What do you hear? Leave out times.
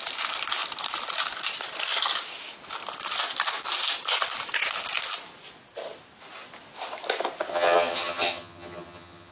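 Crinkling of the plastic packaging on a pack of wire fishing traces as it is handled and pushed into a clear plastic tackle box compartment, with light rattling of the box.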